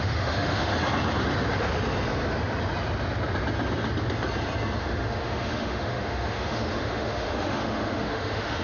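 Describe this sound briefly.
Freight train's double-stack container well cars rolling past at close range: a steady, loud rumble and rattle of steel wheels on the rails.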